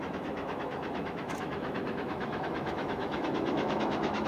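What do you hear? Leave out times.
LNER B1 class 4-6-0 steam locomotive approaching with a passenger train.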